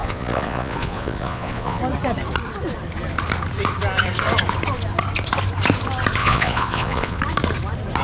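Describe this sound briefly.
Pickleball paddles hitting the plastic ball in rallies.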